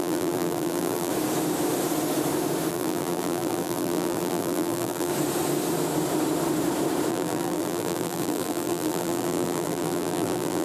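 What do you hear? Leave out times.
Steady roar of a paint spray booth's airflow, with the hiss of a gravity-feed spray gun spraying paint and a low steady hum under it.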